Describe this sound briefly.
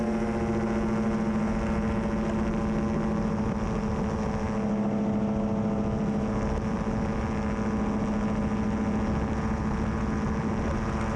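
Yamaha Phazer snowmobile engine driving the aircraft's propeller through a reduction gearbox, heard from on board.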